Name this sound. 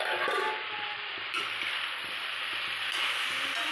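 frying vegetables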